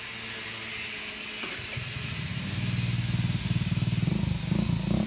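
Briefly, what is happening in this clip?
Kuba Blueberry scooter engine running through an Akrapovic slip-on muffler that has no silencer insert fitted.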